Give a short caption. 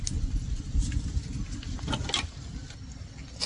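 A low steady rumble with scattered sharp clicks and light knocks from a boiled corn cob being pushed onto a thin bamboo skewer and handled.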